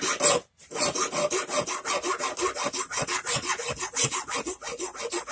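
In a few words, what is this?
file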